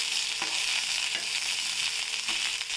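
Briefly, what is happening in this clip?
Small eggplant pieces frying in hot oil in a steel kadhai: a steady sizzle, with the scrape and tap of a steel ladle stirring them.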